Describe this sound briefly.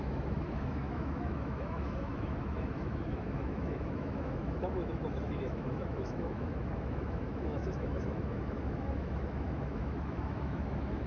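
Steady airliner cabin noise, a constant low rumble and rush of air, with a few faint light ticks over it.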